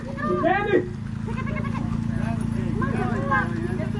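Singing voices from the drum group break off about a second in. Then come scattered high shouts and squeals from children scrambling for candy, over a steady low hum.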